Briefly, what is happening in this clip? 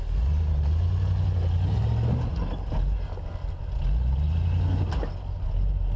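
Lifted off-road 4x4's engine revving up and easing off in repeated surges as it crawls over a rock pile, with a couple of sharp knocks along the way.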